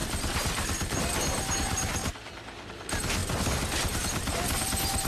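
Automatic sentry machine gun firing long rapid-fire bursts. It breaks off for under a second about two seconds in, then fires again.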